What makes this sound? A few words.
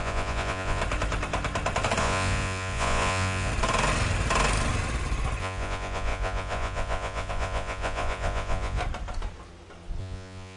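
motorcycle engine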